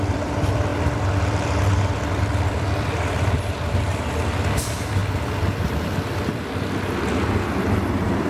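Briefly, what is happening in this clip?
Eastern & Oriental Express passenger coaches rolling past on the rails with a steady low rumble of wheels and running gear.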